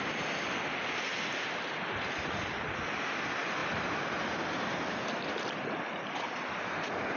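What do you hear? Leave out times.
Black Sea waves washing steadily onto the shore, swelling and easing now and then, with wind buffeting the microphone.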